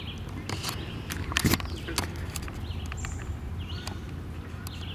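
Songbirds singing in a wetland woodland, short phrases repeating every second or two over a low steady background hum. Several sharp clicks land between about a half and two seconds in.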